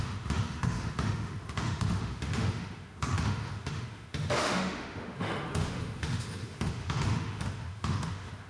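Irregular thumps and knocks, about two a second, over a steady noisy hiss.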